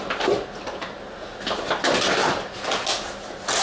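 Handling noise as a cricket bat in a plastic sleeve is pulled out of a cardboard box: plastic and cardboard rustling in several short bursts, with a sharp knock about three seconds in.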